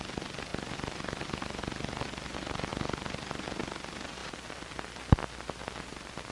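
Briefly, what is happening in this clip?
Hiss and crackle of an old film print's soundtrack running on with no programme, peppered with sharp clicks and pops from dust and scratches.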